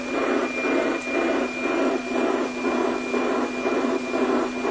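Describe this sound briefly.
NOAA 15 weather satellite's APT picture signal from the Yaesu FT-847 receiver's speaker.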